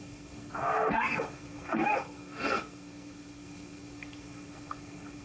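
A man coughing and clearing his throat: three short bursts in the first three seconds, the first the loudest, then quiet apart from a faint steady hum.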